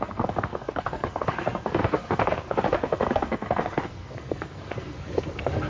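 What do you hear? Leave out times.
Gunshots in a horseback chase.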